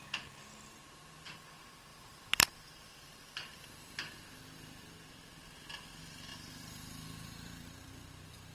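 Vehicles driving off a car ferry's ramp: a low engine hum that swells to a peak about six and a half seconds in as a motorcycle rolls past, with a handful of sharp knocks, the loudest about two seconds in.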